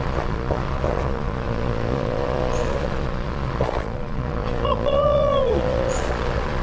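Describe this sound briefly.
Infiniti Q50's VR30 twin-turbo V6, tuned on E85 with bolt-ons, heard from inside the cabin while driving under load.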